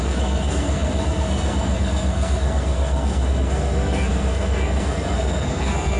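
A freight train's consist of diesel-electric locomotives, a Union Pacific unit leading Norfolk Southern units, rolling slowly past with a deep, steady engine drone and scattered light clicks from the wheels on the rails.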